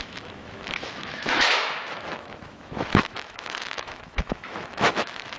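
Scattered airsoft gunfire: a handful of sharp, separate pops at irregular intervals, after a brief rushing noise about one and a half seconds in.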